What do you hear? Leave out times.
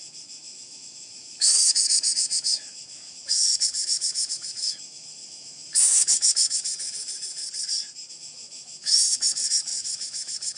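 Insects buzzing steadily in a high, finely pulsing drone.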